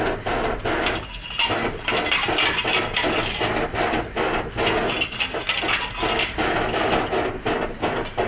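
Scraping and rubbing strokes on a copper pot being tinned and polished, several strokes a second and uneven, with metallic knocks of the pot. The loudest strokes come about one and a half to two and a half seconds in.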